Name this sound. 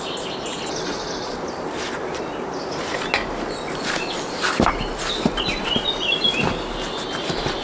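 stones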